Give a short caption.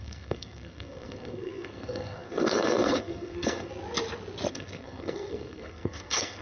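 Close-miked chewing, with several loud, crisp crunches of bitten krupuk crackers.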